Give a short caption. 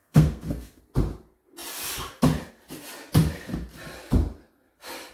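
Bare feet thudding and hands slapping on a wooden floor during high knee burpees, with heavy breathing between the landings.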